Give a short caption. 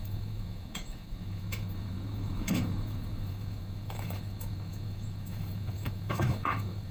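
Scattered light clicks and knocks of an air fryer being loaded by hand, bread slices set into the pot.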